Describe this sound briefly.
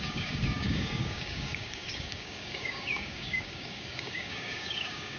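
Birds chirping, short scattered chirps over quiet outdoor ambience.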